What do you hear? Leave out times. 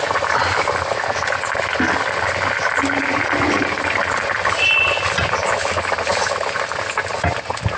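Fish curry broth boiling in an iron kadai, a steady dense bubbling and popping.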